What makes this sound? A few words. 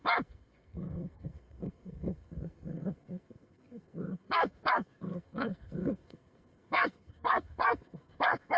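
dog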